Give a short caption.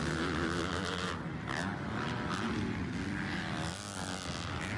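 Motocross dirt bike engines revving up and down as riders jump and corner.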